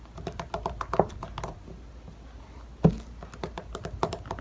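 Homemade slime being pressed and kneaded by fingers on a tabletop, making faint, irregular sticky clicks and pops in quick clusters.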